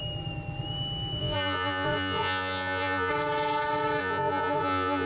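Air horn of a CC206 diesel-electric locomotive sounding one long, loud multi-tone blast, starting about one and a half seconds in. Under it runs the low rumble of the approaching train.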